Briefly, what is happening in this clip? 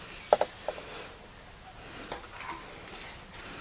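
A few light clicks and taps from handling a television circuit board and multimeter probes, over the low hush of a small room.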